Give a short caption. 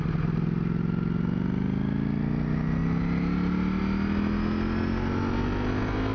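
Ducati Streetfighter V4's V4 engine running at low, steady revs.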